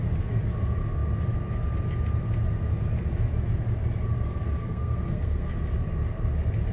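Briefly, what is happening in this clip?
ADL Enviro 400 MMC double-decker bus heard from inside while under way: a steady heavy engine and road rumble.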